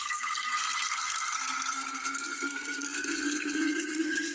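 Beer pouring into a glass: a steady pour whose pitch rises slowly as the glass fills.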